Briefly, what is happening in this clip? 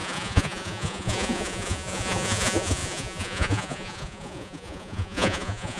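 Dogsled runners hissing and scraping over drifted, crusted snow, with wind buffeting the microphone and irregular bumps and knocks as the sled rides over the drifts.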